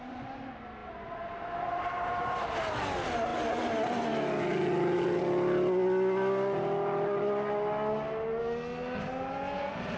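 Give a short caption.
Ferrari Formula 1 cars' 1.6-litre turbocharged V6 hybrid engines going past at speed, several passes in a row. Engine pitch climbs in steps through upshifts and drops on braking and downshifts. The note falls away as each car passes.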